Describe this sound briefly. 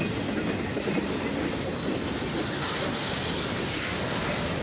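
Freight train cars, covered hoppers and boxcars, rolling past at close range: a steady rumble and clatter of steel wheels on the rails, with a couple of brief high screeches.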